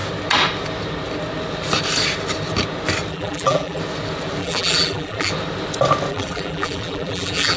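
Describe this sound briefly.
Purple sprouting broccoli being trimmed on a wooden chopping board.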